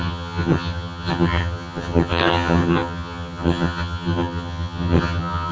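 Car crash heard from inside a car: a loud impact as two cars collide right at the start, then a second burst of crash noise about two seconds in, with scattered clicks throughout.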